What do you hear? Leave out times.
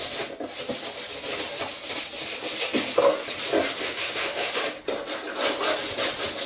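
Hand sanding of a glass-fibre (GRP) preform corner trim with sandpaper: fast, steady back-and-forth rubbing strokes.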